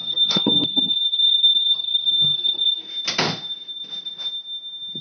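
Smoke alarm sounding one steady, loud, high-pitched tone, with two bursts of noise about half a second in and about three seconds in.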